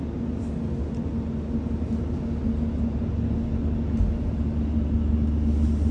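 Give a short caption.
Steady low electrical hum of a Class 701 electric train standing at a platform, heard inside the carriage.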